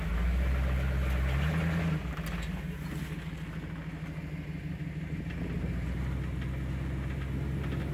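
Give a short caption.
Vehicle engine driving along an off-road trail.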